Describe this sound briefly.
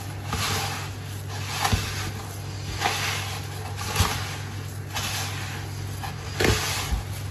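A hand kneading butter into granulated sugar in a plastic bowl.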